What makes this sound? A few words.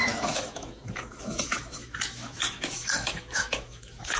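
dog chewing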